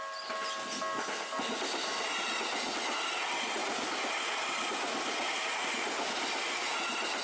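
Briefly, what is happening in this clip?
Japanese level-crossing warning bell dinging in a steady rhythm.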